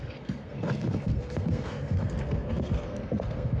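Hoofbeats of a horse cantering on a sand arena footing: a run of dull, uneven thuds.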